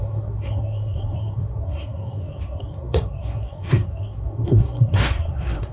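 A wire loop tool scraping and digging soft clay out of a small solid clay form, heard as a few short knocks and scrapes, the sharpest about three-quarters of the way through. Underneath runs a low steady hum and a faint repeated chirping.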